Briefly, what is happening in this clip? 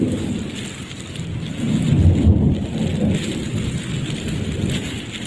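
Heavy rain falling steadily.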